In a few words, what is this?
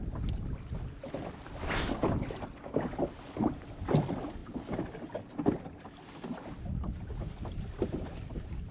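wind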